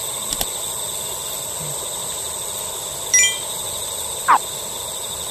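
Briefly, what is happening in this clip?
Dusk outdoor ambience: a steady insect chorus with a few short chirps and calls over it.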